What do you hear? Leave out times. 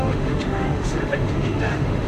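Steady engine and road rumble heard from inside a car's cabin while it drives a winding mountain road, with voices talking low now and then.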